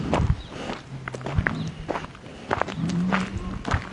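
Irregular footsteps on stony dirt ground as a bull is walked across a yard, with two short low hums about a second in and about three seconds in.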